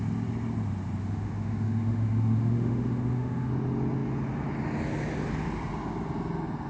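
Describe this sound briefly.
Road traffic.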